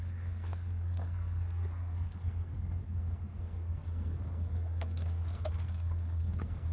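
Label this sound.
plastic bag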